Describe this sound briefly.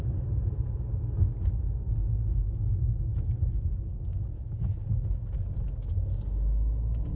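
Steady low road and engine rumble inside the cabin of a moving car, with a few small clicks and rattles.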